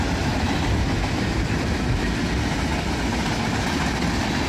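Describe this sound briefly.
Long mixed freight train of tank cars, boxcars and covered hoppers rolling past, its wheels running on the rails in a steady, even rumble.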